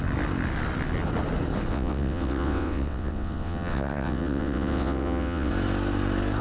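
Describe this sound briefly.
KTM 350 SX-F four-stroke single-cylinder dirt bike engine being ridden hard, its pitch rising and falling over and over as the throttle opens and closes. Wind rushes over the microphone.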